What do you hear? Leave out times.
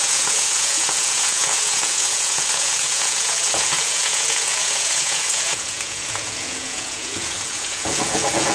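Boiled oxtail pieces sizzling in hot oil in a nonstick frying pan as they are laid in one by one.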